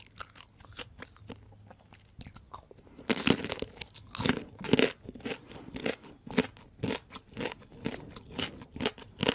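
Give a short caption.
Crispy deep-fried whole small rice-field crabs bitten and chewed close to the microphone.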